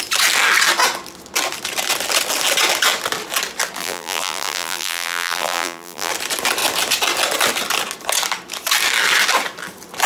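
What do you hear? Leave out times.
Long purple latex modelling balloon being handled and twisted by hand.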